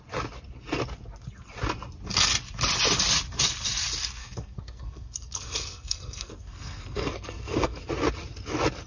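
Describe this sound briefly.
Sonic nugget ice being chewed with steady rapid crunching, along with a metal spoon scraping and scooping ice from a plastic bag.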